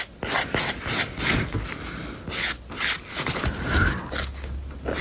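A 150-grit hand nail file rasping back and forth over a gel nail extension in faint, short strokes, about three a second, while the nail is shaped.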